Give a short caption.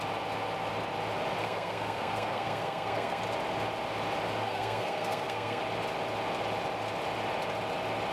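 International 56 silo blower running steadily as chopped soybean straw is fed in and blown into the barn, with a rushing hiss. Under it is the even pulse of the tractor engines: the International 826 driving the blower by PTO and the Farmall M running the forage box unloader.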